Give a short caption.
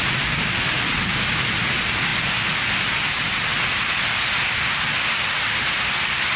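Rain falling steadily in a storm, a dense even hiss.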